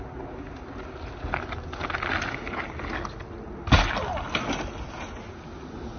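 Mountain bike tyres crunching over a dirt trail, then a sudden loud impact about three and a half seconds in as the rider crashes at a jump, followed by a brief clatter.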